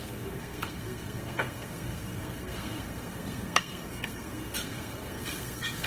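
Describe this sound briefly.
Metal serving tongs clinking now and then against stainless-steel buffet pans, several short sharp clinks, over a steady background hiss and hum.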